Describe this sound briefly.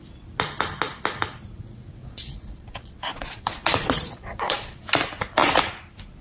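Close-up handling noises.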